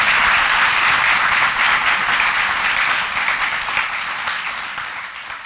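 Audience applauding, many hands clapping together in a hall. The applause holds steady, then gradually fades out and cuts off just before the end.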